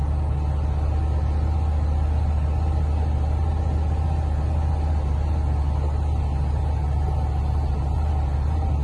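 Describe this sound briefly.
Vehicle driving slowly on a gravel road, heard from inside the cabin: a steady, loud low engine drone with tyre and road noise.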